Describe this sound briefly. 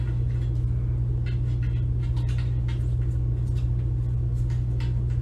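A kitten's paws and claws tapping and scratching against a glass shower door in irregular light clicks, over a steady low hum.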